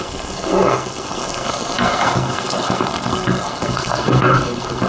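Potato masher worked through thick, simmering pav bhaji in a metal pan, mashing the boiled potatoes, peas and tomato: soft wet squelches and a few knocks against the pan, the loudest about four and a half seconds in.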